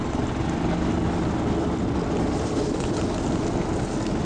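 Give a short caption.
Golf cart driving at speed over gravel: the drive runs steadily under the crunch and hiss of tyres on loose gravel.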